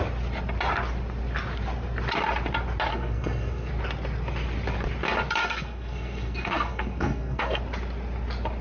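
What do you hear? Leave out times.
Small plastic beans from a Don't Spill the Beans game clicking and clattering against the plastic bean pot and each other as they are handled and dropped. About a dozen light clicks come at uneven intervals, some in quick pairs.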